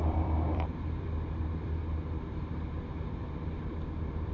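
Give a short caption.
Jet airliner cabin noise during the climb after takeoff: a steady low engine drone under the rush of airflow, heard at a window seat over the wing.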